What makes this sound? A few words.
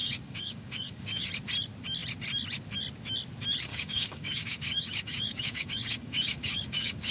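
nestling bird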